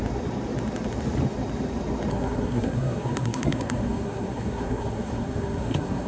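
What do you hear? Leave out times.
Car driving on a paved road, heard from inside the cabin: a steady low rumble of engine and tyre noise, with a few brief faint clicks.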